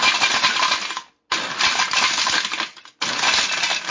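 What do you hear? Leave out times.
Hamilton Beach smoothie blender running on its low setting, its stainless steel blades chipping and rattling ice cubes against the plastic jar.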